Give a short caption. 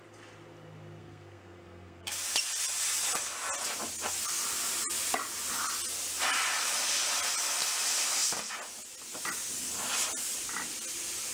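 Hand-held plasma cutter hissing and crackling as it cuts through rusted sheet-metal.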